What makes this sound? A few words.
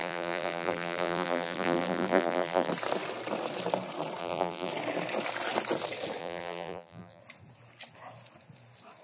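garden hose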